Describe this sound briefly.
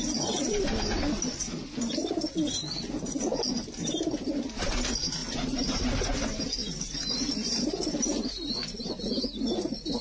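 A flock of domestic pigeons cooing together, a steady overlapping murmur of coos, with a few short bursts of flapping wings.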